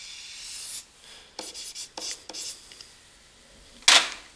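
A stylus scratching across a drawing tablet: one long stroke, then several short strokes and taps while letters are written. One sharp tap about four seconds in is the loudest sound.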